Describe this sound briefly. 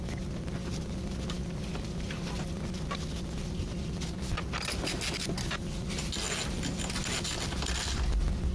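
BMW N62 V8 engine idling steadily after being restarted following a valve cover gasket replacement. Scattered clicks and scrapes from hands handling cable clamps in the engine bay sound over it.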